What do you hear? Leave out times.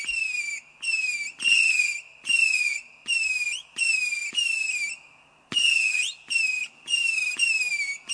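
Lesli "Worms" 100-shot, 8 mm fireworks cake firing.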